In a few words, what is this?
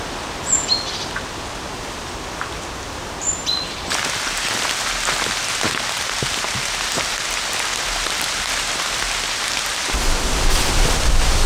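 bird and rain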